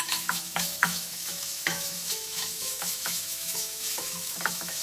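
Wooden spatula scraping and knocking against a stainless steel pan while stirring chopped onions and ginger-garlic paste frying in oil, over a steady sizzle. The sharpest knocks come about a second in and near two seconds.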